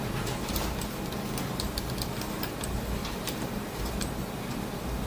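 Light, irregular clicking of a computer mouse, several clicks a second, over a low steady hum.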